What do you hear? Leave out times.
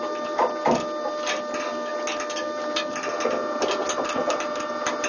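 Irregular metallic clicks and knocks of a wrench and hand tools working stiff, seized valve fittings on a large diesel engine, over a steady mechanical hum.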